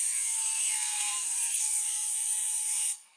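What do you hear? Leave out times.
Hard-disk spindle motor spinning a sandpaper-covered platter at high speed, a steady whine under a loud grinding hiss as a wooden stick is pressed to it.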